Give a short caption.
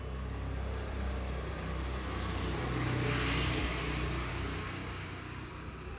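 A motor vehicle passing by.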